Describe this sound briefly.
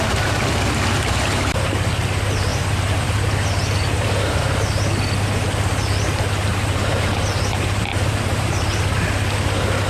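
Outdoor ambience by a stream.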